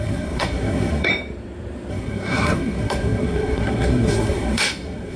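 A small ceramic bowl clinking and knocking against an aluminium pot as juice is poured from it onto spice powders: about five sharp knocks. One about a second in rings briefly, and another loud one comes near the end.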